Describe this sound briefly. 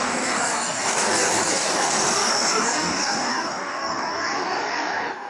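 Bombardier Dash 8 Q400 turboprop landing on one engine, the other propeller feathered.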